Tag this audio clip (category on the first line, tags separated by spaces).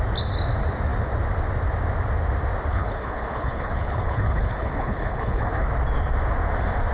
Soundscapes > Nature
meadow raspberry-pi nature field-recording phenological-recording alice-holt-forest natural-soundscape soundscape